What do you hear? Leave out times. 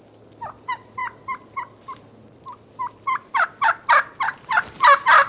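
Wild turkeys calling at close range.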